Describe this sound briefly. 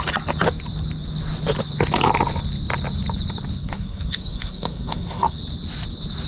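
Cats chewing and crunching food close by, with many short sharp clicks and one louder thump, over a steady high-pitched insect trill.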